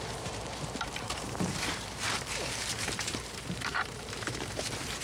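Wood fire crackling, with a steady hiss and scattered sharp pops, burning over a bed of stones being heated for cooking.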